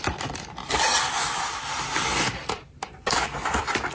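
Phone-case packaging being handled and opened: a clear plastic tray sliding and scraping out of a cardboard box, with a stretch of rustling scraping in the middle and a few sharp clicks.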